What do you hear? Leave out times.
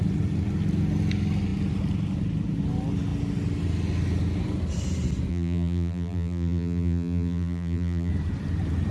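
Road traffic: a steady low engine rumble from motor vehicles driving along the road.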